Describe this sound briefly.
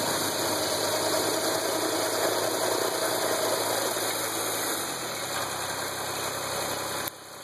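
Kubota BX24 tractor's three-cylinder diesel engine running under load, driving a BX2750D front-mounted snow thrower that churns and throws snow.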